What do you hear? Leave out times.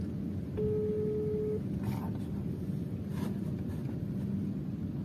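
Telephone ringback tone through a phone's speaker.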